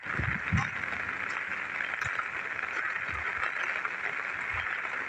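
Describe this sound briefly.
Steady hiss of heavy rain and running floodwater.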